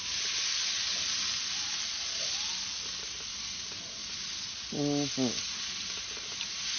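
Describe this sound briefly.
Hand-pump garden sprayer misting a spritz over meat on a smoker.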